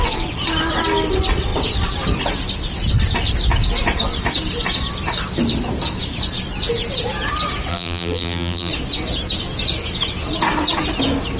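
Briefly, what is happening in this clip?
Chickens clucking in low, short, scattered notes, over a fast, high chirping that repeats steadily underneath.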